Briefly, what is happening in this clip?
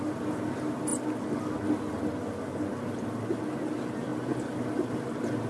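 Steady mechanical hum with a held low tone.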